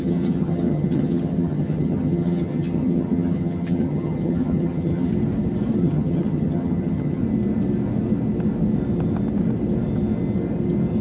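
Airbus A321-200's jet engines running at taxi power, heard from inside the passenger cabin as a steady hum with a strong low drone.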